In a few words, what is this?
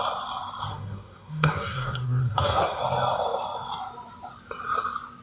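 breathing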